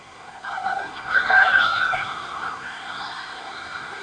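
Children's high-pitched shouts on a football pitch, several voices calling over one another. They are loudest from about one to two seconds in, then trail off into lighter calls.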